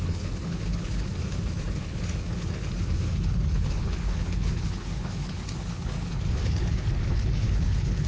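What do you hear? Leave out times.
A car driving in rain, heard from inside the cabin: a steady low rumble of road and engine under a hiss of rain and wet tyres.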